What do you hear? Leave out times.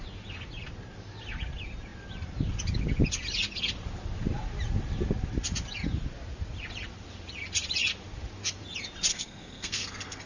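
Lovebirds chirping.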